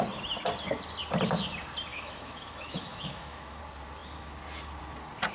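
Small birds chirping, with several sharp clicks and knocks in the first second and a half and a pair more near the end.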